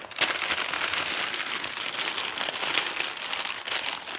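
Newspaper crinkling and rustling continuously as a large sheet is folded and wrapped around balls of crumpled paper.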